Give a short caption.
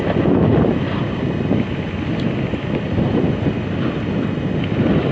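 Wind buffeting the microphone, a low gusting rumble that swells and fades.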